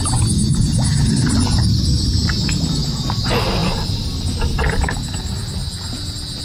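Insects trilling steadily in a high, even buzz over a low rumbling noise, with a few faint short ticks.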